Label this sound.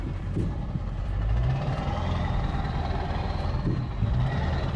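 truck engine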